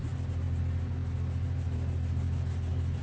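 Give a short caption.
A crayon rubbing back and forth on paper in repeated coloring strokes.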